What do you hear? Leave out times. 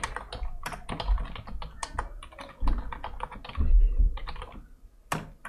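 Typing on a computer keyboard.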